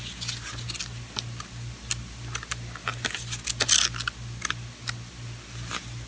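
Paper rustling and crackling as a small printed quick-start booklet is unfolded and its pages are flipped, with a denser riffle of pages about four seconds in. A faint low hum sits underneath.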